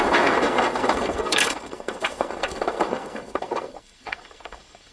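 Masala-marinated prawns sizzling loudly in hot oil on a tawa, a sudden burst that fades after about two seconds into scattered crackles and clinks.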